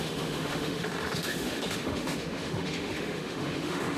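Scattered light clicks and taps over a steady background hiss.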